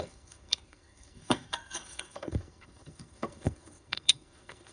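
Scattered small clicks, knocks and rustles of stones and herb sprigs being set into soil and gravel in a plastic tray, with one sharper clink about four seconds in.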